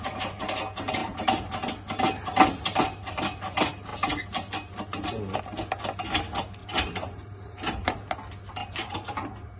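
Handheld heat gun running with a steady whine, warming the engine block's cylinder jacket to free a stuck piston, with rapid irregular clicking and tapping over it. The whine fades about seven seconds in and comes back near the end.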